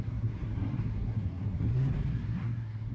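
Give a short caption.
Mercedes-AMG A45's turbocharged 2.0-litre four-cylinder engine, heard from inside the cabin, pulling through two short bursts of acceleration.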